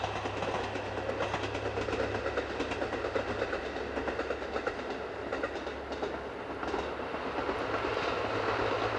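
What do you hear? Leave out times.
KiHa 183 series diesel railcar train running past, its diesel engines humming low over the steady noise of wheels on the rails. The engine note swells and fades a few times as the train goes by.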